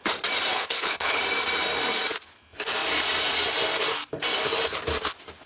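Cordless drill boring into plywood with a Forstner bit, the bit cutting in two long runs of about two seconds each with a short pause between, then a shorter final burst. A few light knocks follow near the end.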